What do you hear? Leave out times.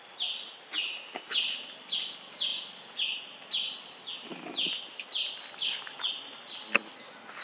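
Forest ambience.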